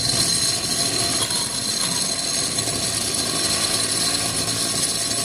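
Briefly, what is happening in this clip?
Hand-chain hoist under heavy load: the hoist's ratchet pawl clicking and its chain rattling without a break as the hand chain is hauled to lift a turbine pump and its column pipes out of a borehole.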